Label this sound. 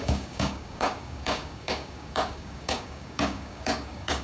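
glass tapping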